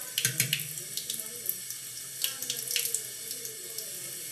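Water running steadily from a tap into a sink, with several short, scratchy scrapes of a cartridge razor drawn over a lathered scalp.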